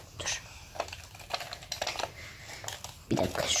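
Light, irregular clicks of hard plastic parts on a toy power drill being handled and pressed together by hand, a few clicks a second. A woman's voice comes in near the end.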